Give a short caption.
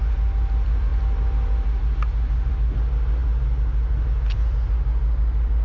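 Loud, steady low rumble of wind buffeting the microphone on a ship's open deck, with a few faint clicks from handling.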